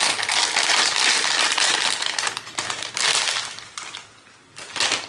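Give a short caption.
Plastic snack packets crinkling as they are handled, opened and emptied into a popcorn bucket.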